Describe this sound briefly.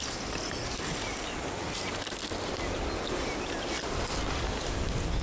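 Hands working a leaking black plastic water pipe joint in dry soil: scattered light clicks and scuffs of plastic and earth.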